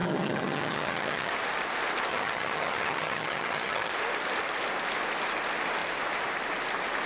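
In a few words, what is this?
audience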